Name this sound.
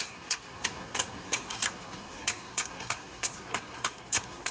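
saw and axe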